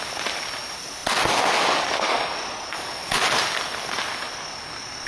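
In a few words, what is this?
fireworks cake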